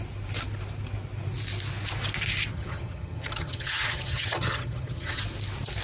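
Paper squishy figure crinkling and crackling as hands squeeze and crumple it, in short irregular crackles that are loudest about three and a half seconds in.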